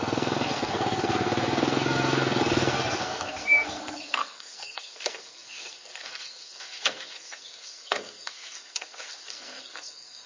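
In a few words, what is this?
engine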